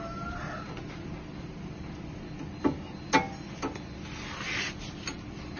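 Three sharp metal clicks about half a second apart, near the middle, from handling an unbolted disc brake caliper against the brake disc and its fittings, over a steady low background hum.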